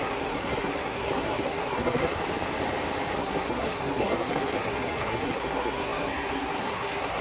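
Heavy diesel machinery engine idling steadily, an even, unchanging hum.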